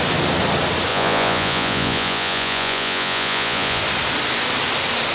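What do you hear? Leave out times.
Steady rushing noise, even and unbroken, with a low hum underneath that shifts a few times.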